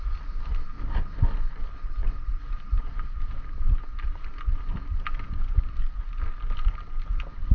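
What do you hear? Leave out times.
Wind buffeting the microphone of a camera on a moving bicycle, with frequent small knocks and rattles from the bike over the path and a steady thin whine.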